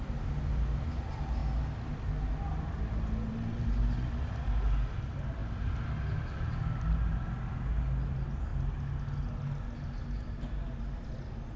Captação feita em uma manha pouco movimentada na Praca da Matriz, zona comercial da cidade de Cruz Das Almas-Bahia. Aparelho utilizado um PCM DR 40.
Bahia, Brazil, 2 March 2014, 09:00